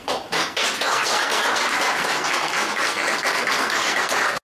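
Audience applauding: a few scattered claps at first, then full applause from about a second in, which cuts off suddenly near the end.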